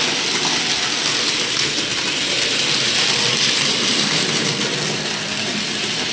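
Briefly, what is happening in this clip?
Electric model train (the Percy tank engine with mail coaches and a brake van) running along the layout's track: a steady whirr of the motor and rolling of wheels on the rails.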